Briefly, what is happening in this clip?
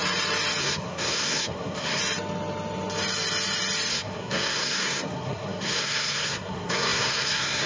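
Jasper cabochon pressed again and again against a spinning wet lapidary wheel.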